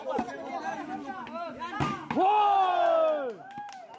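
Spectator chatter, then a sharp smack of a volleyball being hit about two seconds in, followed at once by a long, loud shout from one voice that falls in pitch.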